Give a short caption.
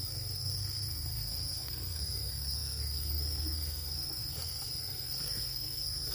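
A steady, shrill insect chorus runs throughout.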